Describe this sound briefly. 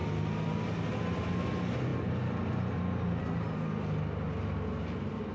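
Cabin sound of a MAN Lion's Classic city bus under way: the ZF Ecomat 6HP504C automatic gearbox whines over the low running of the MAN E2876 CNG engine and road noise. The whine rises as the bus speeds up, sinks as it slows.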